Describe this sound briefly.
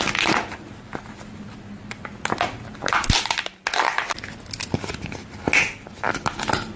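Hands opening Kinder Surprise plastic toy capsules and handling the small toys and their wrappers: on-and-off crinkling and tearing of thin packaging, with quiet gaps between handfuls.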